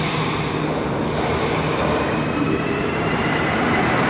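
Rubber-tyred Azur MPM-10 metro train pulling away from the platform, with a traction-motor whine that rises in pitch from about two seconds in as it accelerates. It grows louder toward the end.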